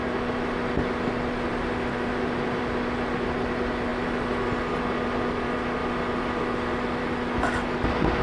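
A steady hum runs throughout, with a single click about a second in. Near the end come about five quick, sharp taps of a wire whisk against a stainless-steel saucepan.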